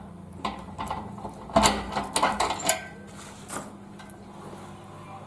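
Metallic clicks and clanks as a padlock is undone and a sheet-metal cabinet door is pulled open, the loudest knocks between about one and a half and three seconds in, over a steady low hum.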